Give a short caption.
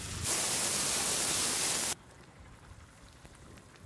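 Dried chillies, star anise and cinnamon frying in hot oil in a wok.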